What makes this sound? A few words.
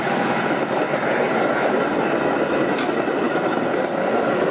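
train horn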